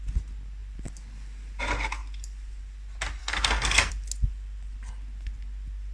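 Hard plastic toy parts being handled and fitted together: a few sharp clicks, two short scraping rattles in the middle, then another click, as a black plastic hardtop roof goes onto a toy police off-roader.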